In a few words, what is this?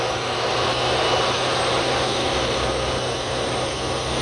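airplane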